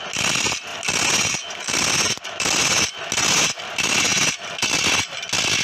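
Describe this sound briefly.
Wood lathe spinning a palm-wood blank while a hand-held flat chisel cuts into it: a loud scraping rasp that comes and goes in repeated strokes as the tool is worked along the piece.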